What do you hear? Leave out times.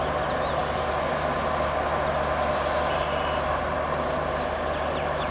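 Steady drone of the diesel generator set in the train's end-on-generation power car, running at a constant even hum.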